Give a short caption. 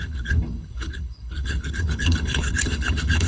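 Metal scraping as a thin pointed hand tool is worked along the damaged cross-hatch knurling of a drill's metal chuck shell, in short irregular strokes with pauses.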